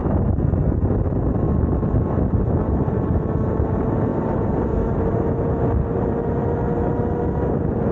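Two-stroke racing kart engine running, its note shifting slowly in pitch under a dense, steady rush of noise.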